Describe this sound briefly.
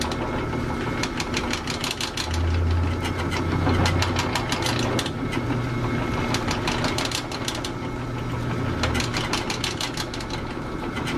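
Drill press running with a type F twist bit boring a deep hole into a UHMW polyethylene block.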